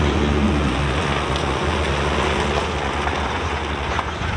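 Pontiac Firebird engine running with a low, steady rumble as the car drives past on gravel, over a gritty hiss of tyres on the gravel.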